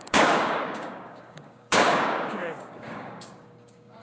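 Two revolver shots about a second and a half apart, each followed by a long echoing decay in the enclosed space of an indoor shooting range.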